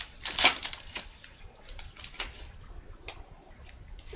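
2012 Topps Allen & Ginter baseball cards being flicked and slid one behind another in the hands: a run of short papery snaps and flicks, loudest about half a second in, then sparser.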